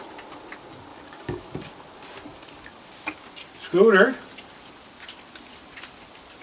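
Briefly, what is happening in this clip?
Raccoons eating dry kibble on a wooden deck: soft, scattered crunching and clicking.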